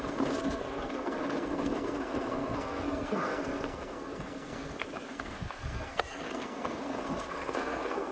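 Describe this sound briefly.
Mountain bike rolling fast down a dirt trail: tyres on packed dirt and loose stones, with scattered knocks and rattles from the bike and wind noise on the microphone.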